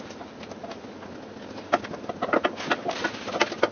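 Light handling noise at a kitchen counter: near quiet at first, then from about two seconds in a run of short, irregular clicks and taps.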